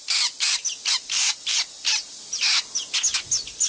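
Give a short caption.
Swiftlets chirping.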